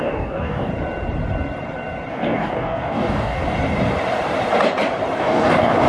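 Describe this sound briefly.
Hankai Tramway streetcar running along the track toward the listener, growing steadily louder.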